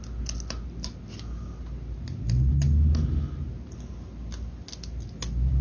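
Thin cardboard trading cards that are stuck together being prised apart and flexed by hand, giving a scattering of small, sharp clicks and snaps as they separate. Two low, muffled handling sounds come about two seconds in and again near the end.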